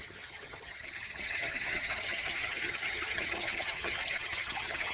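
A stream of water gushing and splashing into a large container being filled as a bird bath. It grows louder a little over a second in, then runs steadily.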